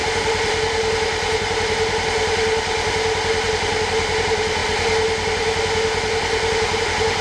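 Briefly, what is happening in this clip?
Polaris General XP 1000 side-by-side running, with a steady high whine throughout.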